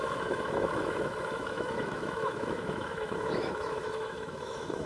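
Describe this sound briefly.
Farm tractor engine running steadily under load while pulling a disc plough through dry soil.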